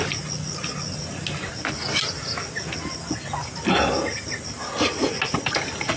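A steady, pulsing high trill of insects chirping, with scattered sharp clicks and wet smacks from bare hands tearing apart cooked meat and from eating. The clicks are the loudest sounds, with a brief burst of handling noise about four seconds in.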